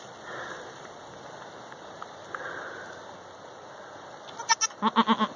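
Goats bleating a little over halfway through: one short high-pitched bleat, then a low, stuttering bleat, over a steady hiss.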